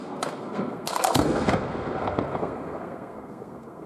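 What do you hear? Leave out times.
Fireworks display.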